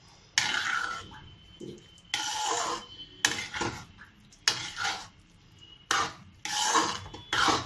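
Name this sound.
spoon stirring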